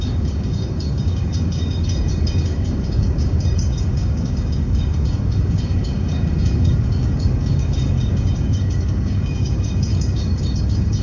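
Railroad grade-crossing warning bell starting to ring, a rapid, even ringing that keeps on, over a low rumble of road traffic and the approaching diesel train; a truck drives past about halfway through.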